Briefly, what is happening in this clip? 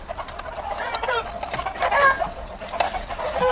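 Chickens clucking over and over.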